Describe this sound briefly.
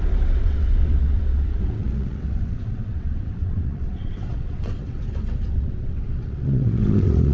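Street traffic: motor vehicles passing along the road, engines rising and falling.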